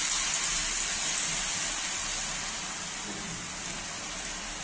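Freshly added masala-coated raw potato sticks deep-frying in hot oil: a steady, rain-like hiss of sizzling that eases slowly.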